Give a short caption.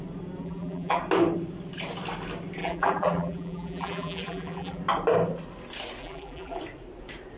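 Wire hand whisk beating milk mixed with yogurt starter in a bowl: irregular rubbing, swishing strokes with light clicks of the wire against the bowl.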